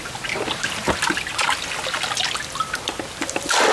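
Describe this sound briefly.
Water trickling and dripping from a wet mesh net and a plastic bowl as small fish are scooped out, with many small wet clicks and patters.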